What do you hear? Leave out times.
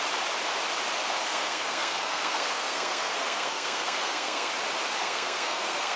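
Waterfall's steady rushing hiss, even and unbroken.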